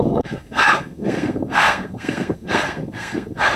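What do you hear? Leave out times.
A person panting hard close to the microphone.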